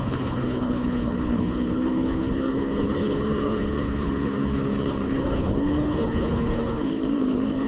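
Two-stroke dirt bike engine running at steady trail speed, heard from on board. Its pitch steps and wavers a few times in the last few seconds as the throttle and gear change.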